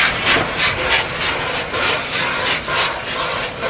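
LNER Peppercorn A1 Pacific 60163 Tornado's three-cylinder steam locomotive working under way with an even chuff of exhaust beats, about three a second, each a sharp hiss.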